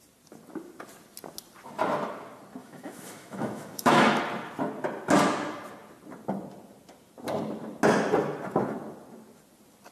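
Hand-formed aluminium body panel being knocked and flexed under a gloved hand: scattered light knocks and three sharp strikes, each followed by a brief metallic ring.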